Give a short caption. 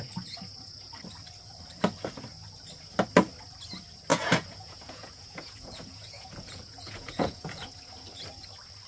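Steady high-pitched drone of insects, cricket-like.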